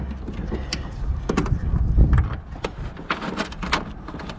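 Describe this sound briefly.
Handling of a 2001 Ford Windstar's plastic windshield cowl panel.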